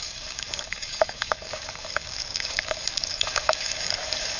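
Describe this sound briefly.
Crackling and sharp irregular taps of spray and wind chop striking a sailing kayak and the waterproof housing of its action camera, over a steady muffled hiss.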